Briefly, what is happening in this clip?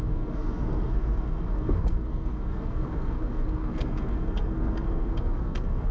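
Car cruising at highway speed: a steady low rumble of tyres on the road and the engine.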